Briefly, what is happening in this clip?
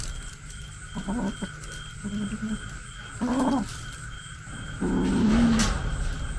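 Kittens growling over food in about half a dozen short, low growls.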